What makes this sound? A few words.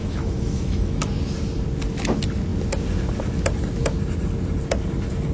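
stylus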